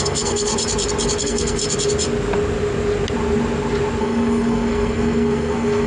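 Needle file scraped in rapid, even strokes across a diecast metal toy car body, stopping about two seconds in. A single sharp click follows, over a steady low hum.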